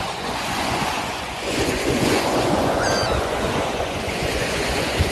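Small sea waves breaking and washing up a sandy beach, the surf swelling about one and a half seconds in, with wind buffeting the microphone.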